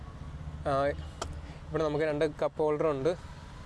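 A steady low hum of the car running, heard from inside the cabin, under short bursts of a man's speech about a second in and again in the second half.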